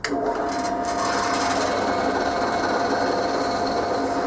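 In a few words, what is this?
drill press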